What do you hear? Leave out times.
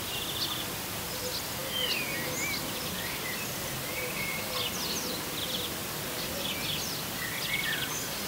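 Outdoor garden ambience: several birds chirping at intervals, with short rising and falling calls and a few quick trills, over a steady low background rumble.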